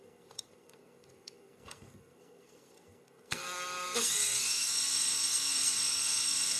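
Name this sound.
cordless drill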